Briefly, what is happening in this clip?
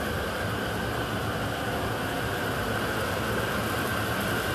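Gas-fired rotating-drum chili roasters running with green chilies tumbling inside: a loud, steady rumble that does not change.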